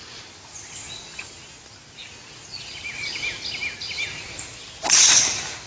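A golf club strikes a teed-up ball about five seconds in: one sharp, loud crack with a short ringing tail. Before it, a small bird chirps a quick series of notes.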